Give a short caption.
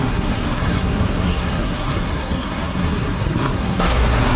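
Street ambience: a steady low traffic rumble with small birds chirping.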